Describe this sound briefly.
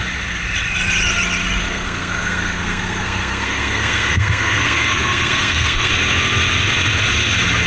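Go-kart running flat out on a track, heard from on board: the pitch of its motor rises along the straights and drops into the corners, again and again.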